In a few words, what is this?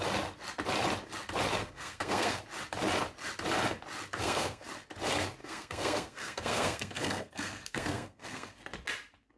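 food chopper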